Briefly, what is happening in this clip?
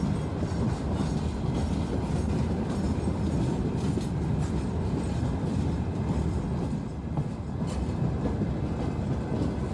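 Freight train's open gondola wagons rolling past close by, their steel wheels clattering over the rail joints in a steady run of clicks over a continuous rolling noise.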